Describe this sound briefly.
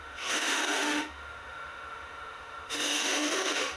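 A wood lathe runs steadily, at about 1400 RPM, while a parting tool is pushed into the spinning wooden spindle in eight short bursts, mostly in pairs.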